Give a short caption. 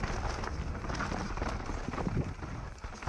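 Helmet-camera sound of a mountain bike descending fast over gravel and rocky trail: steady wind rush on the microphone with a constant rattle and clatter of tyres and bike over stones.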